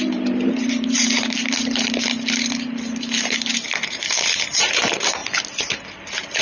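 Clear plastic sticker sleeves crinkling as they are handled, with a steady low tone underneath that stops about three and a half seconds in.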